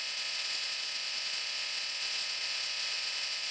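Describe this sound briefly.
High-voltage electric arcs buzzing through magnesium shavings between two electrodes: a steady, high-pitched hiss and buzz that runs without a break.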